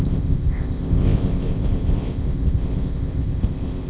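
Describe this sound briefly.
Wind buffeting the microphone as a steady low rumble outdoors.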